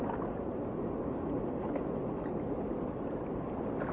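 Steady rush of turbulent river water flowing out below a dam's powerhouse, with a brief louder noise near the end.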